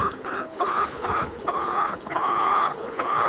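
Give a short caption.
A large flock of free-range chickens clucking.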